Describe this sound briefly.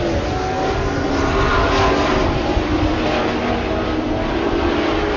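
Dirt-track super truck race engines running at speed as several trucks lap the oval. The overlapping engine notes drift up and down in pitch.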